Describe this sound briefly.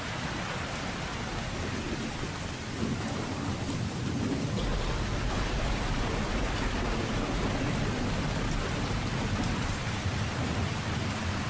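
Thunderstorm: steady heavy rain with low rolling thunder.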